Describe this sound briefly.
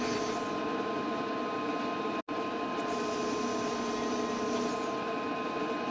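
SawStop 1.75 hp cabinet table saw running with a steady hum while its 10-inch carbide blade cuts a hardwood cutting board of walnut, maple and cherry in several passes.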